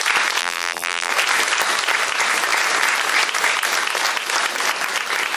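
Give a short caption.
An audience applauding.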